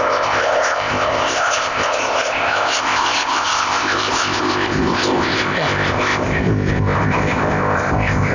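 Military jet fighter's engine noise as it flies a display pass, a loud steady jet sound.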